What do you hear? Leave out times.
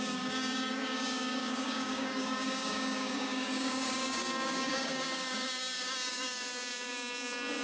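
Radio-controlled racing boats running flat out on open water: a steady, buzzing engine note that rises and falls slightly in pitch as they race.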